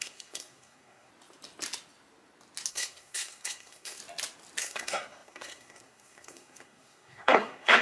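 Hands pressing oiled dough buns flat on a parchment-lined baking tray: scattered soft taps and crinkles of the baking paper. Two louder knocks close together near the end.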